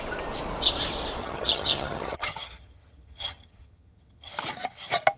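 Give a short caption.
Birds chirping over a steady noisy background.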